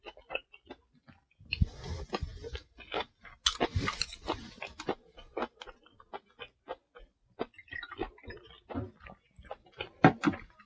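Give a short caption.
Close-miked eating sounds: wet chewing and lip smacking of ramen noodles, spicy stir-fried pork and kimchi, as an irregular run of small clicks.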